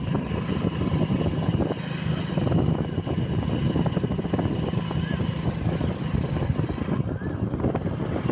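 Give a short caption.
Motorcycle engine running steadily while riding, heard from the rider's seat, with a steady low hum and rough flutter that does not let up.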